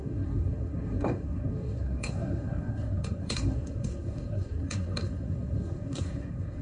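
A metal spoon clinking against a ceramic bowl while food is stirred: a handful of sharp, irregular clinks, some ringing briefly, with one louder knock just under one and a half seconds in. A steady low rumble runs underneath.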